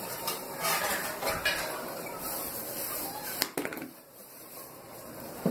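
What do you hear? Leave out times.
Steel cooking pots and plates knocking and clinking against each other now and then, over a steady hiss and a low hum.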